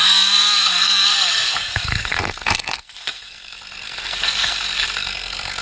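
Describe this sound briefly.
Two-stroke chainsaw cutting through a poplar trunk, its engine pitch wavering as the chain bites in several long cuts and easing back between them.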